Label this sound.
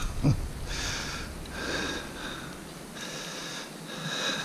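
breathing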